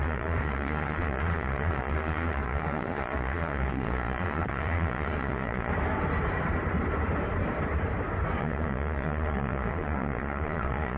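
Amtrak Acela train running, a steady low rumble and rolling noise with no let-up. A single sharp click about four and a half seconds in.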